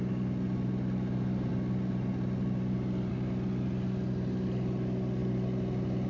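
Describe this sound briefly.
Small propeller plane's engine and propeller in steady cruise, heard from inside the cabin: a loud, even drone with a low hum that doesn't change.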